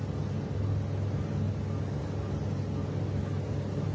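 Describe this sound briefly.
Barge machinery running steadily: an even low engine drone with a constant rushing hiss over it, unchanging throughout.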